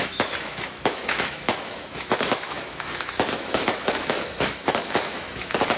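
Firecrackers going off in quick, irregular bangs, several a second, with no let-up.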